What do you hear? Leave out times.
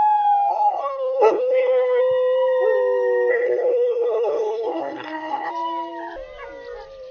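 A few short, high, gliding calls of a coypu.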